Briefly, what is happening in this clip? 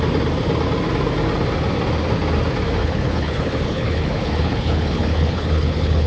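Dashmesh combine harvester running at work while harvesting: a loud, steady deep engine drone with mechanical noise over it, continuous throughout.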